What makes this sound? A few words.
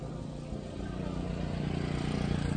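road vehicle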